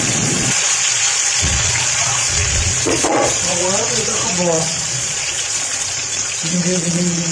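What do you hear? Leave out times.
Sliced onion frying in hot oil in an aluminium kadai, a steady sizzle.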